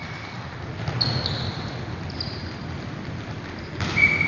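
Athletic shoes squeaking and feet thudding on a sports-hall floor during defensive side-slides: a few short high squeaks, one about a second in and a longer one near the end, over the muffled patter of footsteps.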